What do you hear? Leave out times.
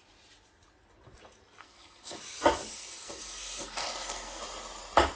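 Kitchenware handled at a sink: a short rush of running water.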